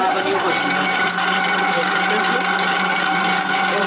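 A potter's wheel motor running with a steady hum that sets in about a second in, under faint voices.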